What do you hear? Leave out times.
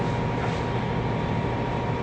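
Bus engine and road noise heard from inside the passenger cabin: a steady low drone while the bus moves.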